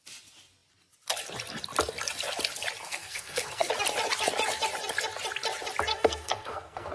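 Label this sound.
water splashing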